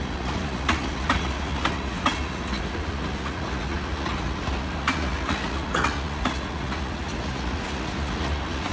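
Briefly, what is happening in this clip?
Tank cars of a manifest freight train rolling past: a steady rumble of steel wheels on rail with irregular clicks and clanks as the wheels cross rail joints.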